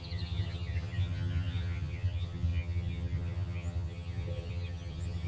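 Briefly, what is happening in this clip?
Wild birds singing.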